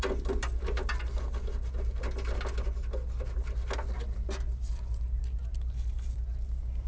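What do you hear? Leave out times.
Irregular small clicks, taps and scrapes of hands working inside a metal desktop PC case, driving motherboard screws with a precision screwdriver and handling the cables. A steady low hum runs underneath.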